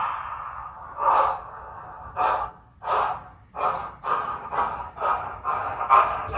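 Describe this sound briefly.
DCC sound decoder in a model steam locomotive, heard through its small loudspeaker.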